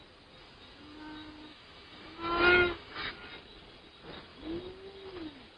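Three drawn-out pitched calls, like an animal's. The loudest comes about halfway through, and the last one rises and then falls in pitch.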